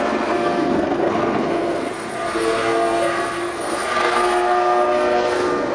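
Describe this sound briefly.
Kawasaki OH-1 helicopter flying past.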